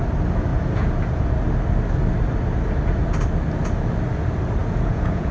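Steady low background rumble, with a few faint brief clicks.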